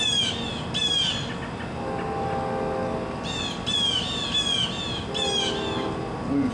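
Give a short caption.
A bird giving harsh, downward-sliding squawking calls in runs.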